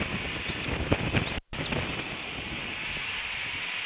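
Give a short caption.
Rain and wind on an outdoor nest-cam microphone: a steady hiss over gusty low rumbling.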